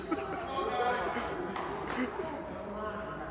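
Voices chattering in a large, echoing gymnasium, with a few sharp thuds on the hardwood floor about one and a half seconds in.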